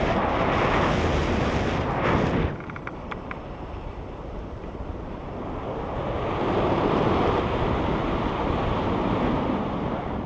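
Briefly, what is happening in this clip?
Airflow of a paraglider in flight buffeting the camera microphone, in surges.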